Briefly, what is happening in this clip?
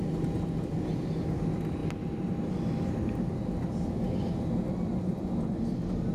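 Airbus A319 jet engines heard from inside the cabin over a steady low rumble.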